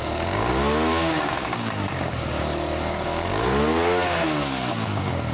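Small air-cooled single-cylinder motorcycle engine revved up and back down twice, idling in between.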